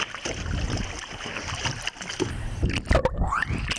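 Water sloshing and splashing around an underwater camera housing at the surface, with irregular knocks. Near the end it changes to a muffled, rising bubbling as the housing goes under.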